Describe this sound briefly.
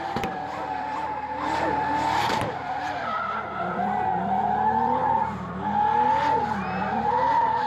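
Drift car sliding around a cone course, its tyres screeching steadily while the engine revs climb and drop over and over as the driver works the throttle through the slide.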